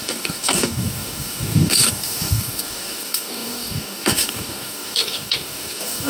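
Scattered sharp metallic clicks, about six of them, as the rear differential's ring gear is worked by hand against the pinion while the gear play (backlash) is being checked and adjusted.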